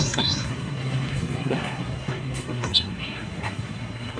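A bird chirping a fast series of rising high notes, about four a second, that stops about half a second in; after that only a few faint chirps and small clicks over a low steady hum.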